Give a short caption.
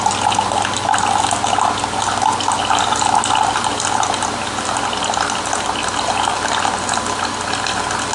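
Famiworths single-serve coffee maker brewing on its bold setting.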